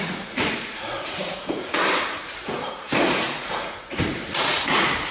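Sparring sounds of two barefoot fighters: about five irregular slaps and thuds of blows landing on gloves and bodies and feet striking a wooden floor, each with a short echo in the hall, two in quick succession near the end.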